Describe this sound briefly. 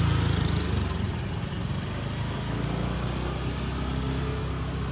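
Motor scooter engines buzzing as the scooters ride down the alley toward the listener.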